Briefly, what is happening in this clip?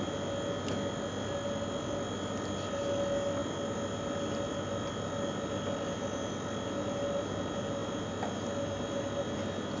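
Steady mechanical drone of a commercial kitchen's ventilation, a hum with several steady whining tones. A couple of faint ticks from a knife on a plastic chopping board sound through it.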